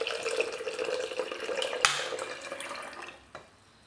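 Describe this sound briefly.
Water poured from a plastic bottle into a tall glass.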